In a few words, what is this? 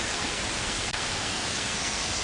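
ambience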